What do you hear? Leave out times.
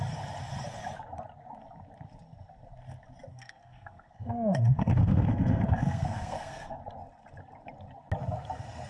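Scuba diver breathing through a regulator underwater: short hissing inhales and bursts of bubbling exhales, about three breaths.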